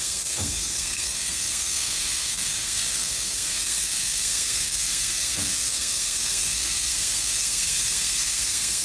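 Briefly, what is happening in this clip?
Bath bomb fizzing in bathwater: a faint, steady hiss of bubbles.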